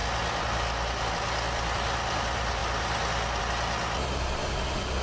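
Army cargo truck's engine idling steadily, a low even hum under a broad hiss.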